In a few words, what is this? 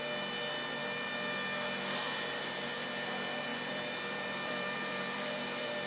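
hydraulic pump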